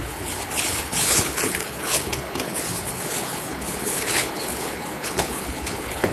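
Corrugated cardboard shipping box being handled and opened by hand: irregular rustles, scrapes and crinkles, with a sharper click near the end, over a low steady hum.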